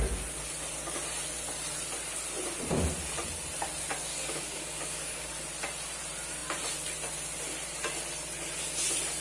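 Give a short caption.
Chicken pieces and onions frying with a faint sizzle in a nonstick pan, in the water the chicken has let out, while a spatula stirs and scrapes them with many small taps.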